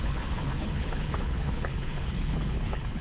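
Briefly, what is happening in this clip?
Cabin of a Tesla Model 3 Mid Range RWD electric car driven hard on a racetrack: a loud, steady rush of wind and road noise.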